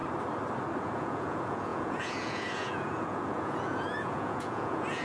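Steady cabin noise of an Airbus A320 in flight, with a baby crying in short wails: one about two seconds in and another starting near the end.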